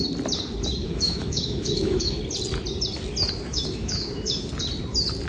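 A small songbird singing a long run of quick, repeated high notes, each sliding downward, about three a second, starting just under half a second in.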